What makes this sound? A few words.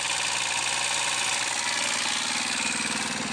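motorcycle engine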